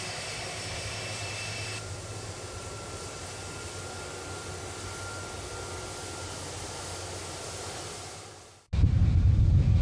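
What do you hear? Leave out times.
Boeing 747-400's Rolls-Royce RB211 turbofans running at taxi power.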